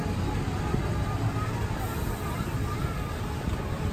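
Steady low rumble of a monorail train running along its single rail, with indistinct voices of passengers.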